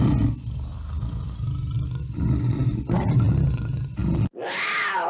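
Recorded big-cat growls and roars: a low, rumbling growl in several pulses that cuts off suddenly about four seconds in. After a brief gap comes a short roar falling in pitch.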